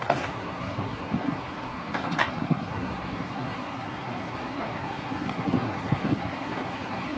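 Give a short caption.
The Chevy P30 step van's 5.7 L V8 engine idling steadily.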